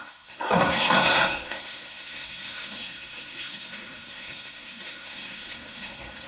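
Kitchen faucet running into a stainless steel sink: a loud splash about a second in, then a steadier flow of water over hands, shut off near the end.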